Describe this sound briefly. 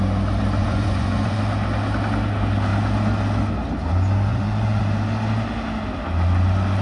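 Heavy diesel engines of earthmoving machines running under load.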